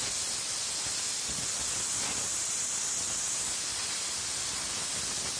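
Compressed-air blow gun with a rubber tip blowing a steady loud hiss of air along a welded seam, the air-hose method for finding pinhole leaks in the weld.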